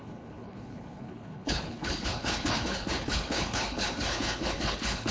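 Kitchen utensil knocking rapidly against cookware, about four sharp strokes a second, starting about one and a half seconds in and stopping just before the end.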